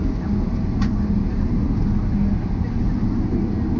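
Cabin noise of a Boeing 777-300ER taxiing: a steady low rumble from its GE90 engines and rolling gear, with a single sharp click about a second in.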